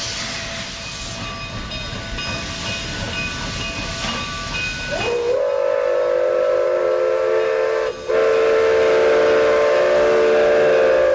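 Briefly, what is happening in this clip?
Denver & Rio Grande Western K-28 narrow-gauge steam locomotive No. 478 starting off slowly.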